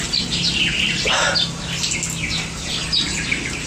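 Birds chirping: many short, high, quick chirps scattered throughout, over a faint steady low hum.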